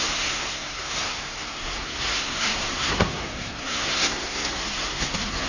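Black plastic peel-collection bag rustling and crinkling as it is handled and fitted into an orange-juice vending machine, with one sharper knock about halfway through.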